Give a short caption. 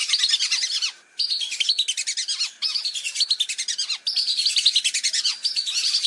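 A flock of whistling ducks (belibis) calling without a break: many high, thin whistles overlapping in a dense chorus.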